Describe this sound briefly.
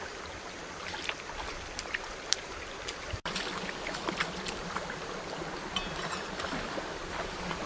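Footsteps and rustling of leaves and grass as someone pushes through dense undergrowth, heard as irregular crackles over a steady background hiss.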